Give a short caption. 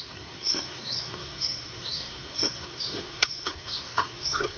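Close-up chewing and slurping of a glass-noodle salad: scattered sharp mouth clicks and smacks.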